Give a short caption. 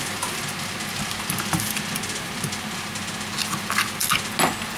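A glued-in Huawei P Smart battery being pried off its strong adhesive tape: scattered small clicks and taps of fingers and a metal tool on the phone.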